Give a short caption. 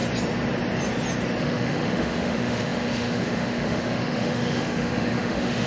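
Electric nail drill (e-file) running at a steady speed with a steady hum, its bit filing and shaping an acrylic nail.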